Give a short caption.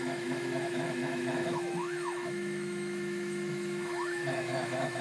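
Dremel rotary tool running at a steady whine as the spindle of a DIY Solsylva CNC router cutting insulation foam. Over it.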